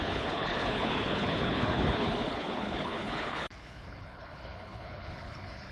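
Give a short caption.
Airbus A320neo jet engines on final approach, heard low and close as a loud, steady rumble with a faint whine.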